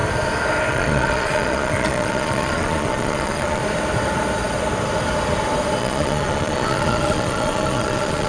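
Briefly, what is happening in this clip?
Airbus A320-200 jet engines running as the airliner moves along the runway: a steady multi-tone whine.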